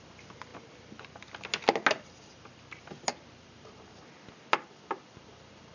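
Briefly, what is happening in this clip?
Handling sounds on a wooden desk: scattered clicks, knocks and rubbing as wires, a small circuit board and a multimeter are moved about.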